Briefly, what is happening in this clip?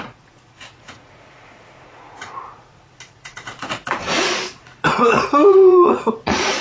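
A man coughing hard in repeated fits after a deep bong hit of cannabis smoke.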